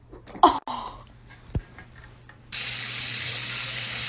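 A short cough-like sound and a dull thump, then, a little past halfway, a steady hiss of running water starts abruptly.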